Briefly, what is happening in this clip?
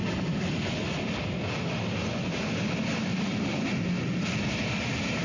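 Steady running rumble of a passenger train crossing a steel truss railway bridge, heard from aboard the train.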